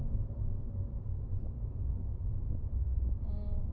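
Cabin noise of an Abarth 695 Tributo 131 Rally on the move: its 1.4-litre turbocharged four-cylinder and the road make a steady low rumble inside the car.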